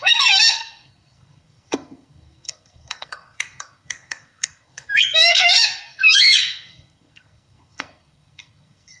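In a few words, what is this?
parrot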